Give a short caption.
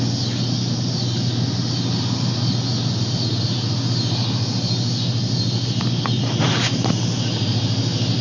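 Insect chorus: a steady high-pitched buzzing over a steady low hum.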